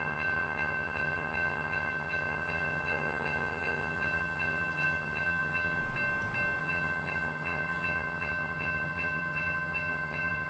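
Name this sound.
crossing bell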